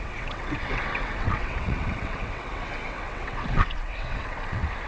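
Sea water sloshing and lapping against a camera held at the surface, with wind buffeting the microphone in an uneven rumble.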